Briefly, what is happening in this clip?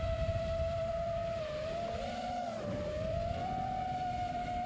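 FPV quadcopter's electric motors and propellers whining, heard from the onboard camera over rumbling wind noise. The pitch holds fairly steady.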